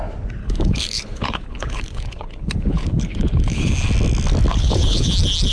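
Wind buffeting the microphone. From about three and a half seconds in, a fishing reel gives a fast pulsing buzz as a hooked redfish is played.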